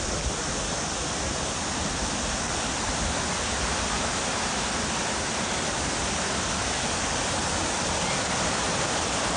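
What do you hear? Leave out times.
Waterfall rushing in a steady, even wash of falling water, growing gradually louder.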